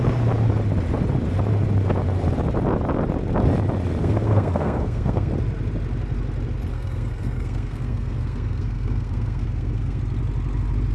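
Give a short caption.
Honda CBR600F inline-four engine under heavy wind rush at riding speed. The wind dies down as the bike slows.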